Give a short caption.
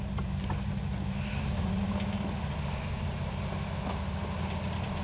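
A lifted Jeep's engine running steadily at low revs while the Jeep crawls slowly over boulders.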